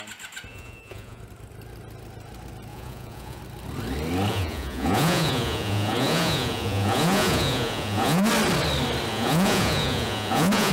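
Kawasaki 1400 GTR inline-four motorbike engine, fitted in a kit car, started on a push button: it catches within a second and idles. From about four seconds in it is revved repeatedly by hand at the throttle linkage, about one blip a second, with induction roar from the open intake trumpets.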